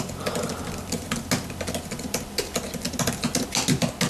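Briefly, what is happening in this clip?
Quick, irregular clacking of keystrokes typed on the Samsung Book Cover Keyboard Slim.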